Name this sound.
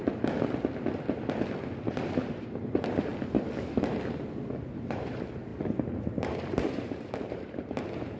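firecracker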